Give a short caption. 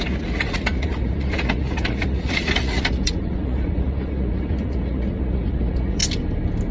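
Close-up chewing of a burger and fries.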